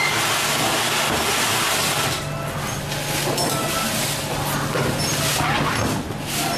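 Plastic packing bags crinkling and rustling in gloved hands, loudest for about two seconds near the start, over a steady low machine hum.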